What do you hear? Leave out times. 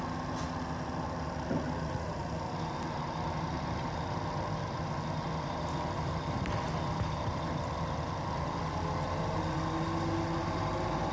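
Wheeled mobile crane's diesel engine running under load while it hoists a tram bogie, with a steady whine over the engine note.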